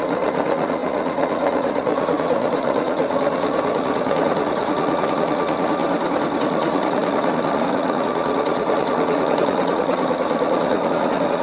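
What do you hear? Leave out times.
Singer EM9305 embroidery machine stitching out a design: the needle runs at a fast, even rate, with a steady mechanical hum and a faint tone that wavers slightly in pitch.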